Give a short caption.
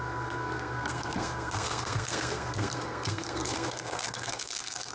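Stack of football trading cards being shuffled and flicked through by hand: a run of short rustles and clicks as the cards slide over each other, with a steady low hum underneath.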